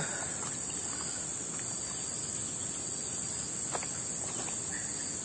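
Steady, high-pitched drone of insects, with a couple of faint clicks. Near the end, short chirps begin repeating a few times a second.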